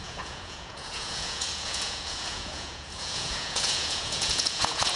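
Airsoft gun firing a rapid string of shots, about ten clicks a second, starting a little over halfway through and getting louder toward the end. Before it there is rough noise from movement.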